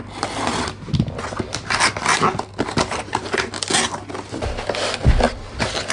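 Utility knife slitting the tape seal on a cardboard box, then the box's tab flaps and lid being pried open and lifted: irregular scraping, rustling and tearing of cardboard, with a dull knock near the end.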